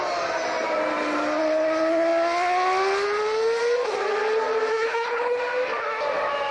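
Williams-Renault Formula 1 car's V10 engine at full throttle out of a corner. The high engine note climbs steadily and drops at upshifts about four and six seconds in.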